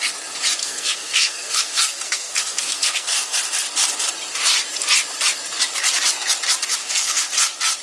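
A blade scraping along a red sea bream fillet in quick repeated strokes, about three or four dry, rasping scrapes a second.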